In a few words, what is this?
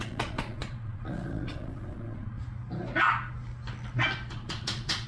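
puppy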